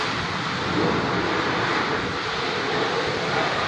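A pressure washer running steadily in the background, a constant even hiss with no breaks.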